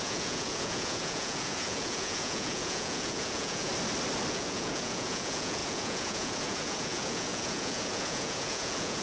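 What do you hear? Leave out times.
Dense, unbroken crackle of ground firecrackers from a hand-lit mascletà, so many going off at once that they blend into one steady noise.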